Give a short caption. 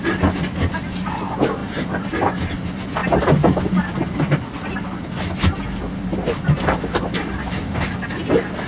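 A man panting and breathing hard from the effort of repeated sit-to-stand squats.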